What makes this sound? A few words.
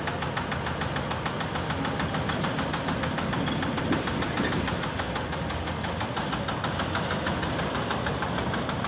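engine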